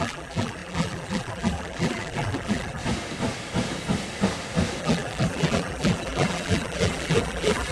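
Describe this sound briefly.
Metropolitan Railway E class 0-4-4 tank locomotive No. 1 working steam as it approaches.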